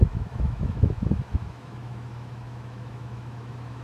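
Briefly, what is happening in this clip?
1980s Envi-Ro-Temp 12-inch oscillating desk fan running on high speed, with a steady motor hum under the rush of air.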